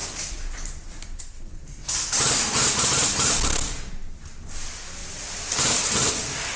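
Systema PTW CQB airsoft rifle firing on full auto: a rapid mechanical rattle in long bursts, breaking off about a second in and again past halfway, then resuming.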